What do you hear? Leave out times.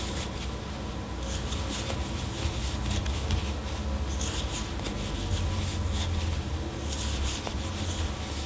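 Wooden crochet hook and chunky yarn rubbing and scraping as single crochet stitches are worked: soft, irregular scratchy strokes over a low steady hum.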